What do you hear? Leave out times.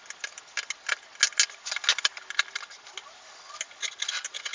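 Runs of quick, sharp taps as a wood-carving chisel is driven into a wooden board with light hammer blows.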